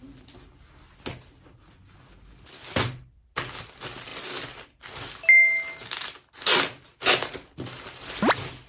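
Thin plastic mailer and polybag crinkling and rustling as they are handled and opened, in several loud rustles in the second half. A short ding sounds about halfway through, and a quick rising tone near the end.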